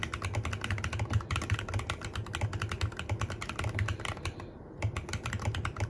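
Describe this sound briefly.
Filco Minila R mechanical keyboard with Glorious Panda tactile switches being typed on, its Costa stabilizers freshly lubed to cut rattle.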